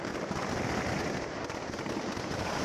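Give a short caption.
Firecrackers packed inside a burning Ravana effigy going off in a rapid, continuous crackle.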